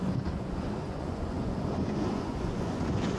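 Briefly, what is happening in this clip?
Surf breaking and washing in an inlet, with wind buffeting the microphone.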